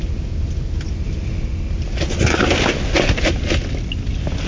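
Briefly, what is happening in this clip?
A steady low rumble.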